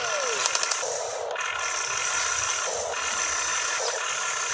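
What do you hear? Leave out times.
Electric motors of an RC excavator whining as the boom, arm and bucket move. The pitch rises as a motor spins up, holds.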